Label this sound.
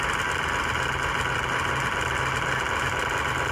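parrot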